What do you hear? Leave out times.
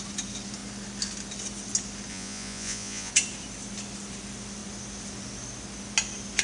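Scattered light clicks and clinks of small parts being handled and pried at while an old CRT computer monitor is taken apart.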